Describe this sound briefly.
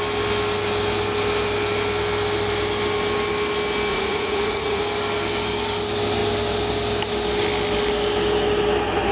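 A few knocks as a wooden board is handled on the saw table.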